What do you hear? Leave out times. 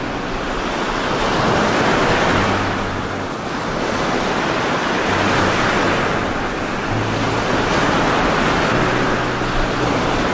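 Rain hissing steadily.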